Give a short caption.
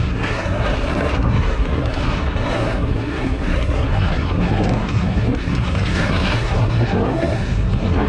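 Mountain bike rolling fast down a dirt singletrack: wind buffets the action camera's microphone in a steady low rumble, with tyres crunching over loose dirt and stones and frequent small rattles and knocks from the bike.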